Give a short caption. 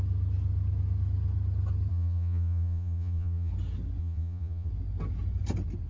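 Old pickup truck driving, heard from inside the cab.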